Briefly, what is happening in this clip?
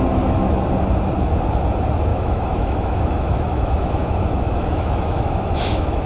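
String orchestra playing.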